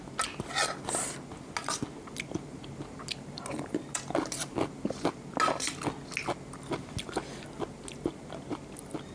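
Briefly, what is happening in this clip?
Close-up eating of raw blue swimming crab: crab shell cracking and crunching between the teeth, with chewing and wet mouth sounds, in irregular sharp clicks and cracks and a couple of longer, louder swells.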